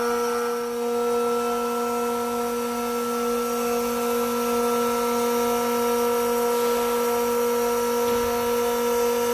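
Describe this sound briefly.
Bitzer HSN6461-50-40P semi-hermetic screw compressors running under load, a steady even-pitched drone with several overtones that holds constant throughout.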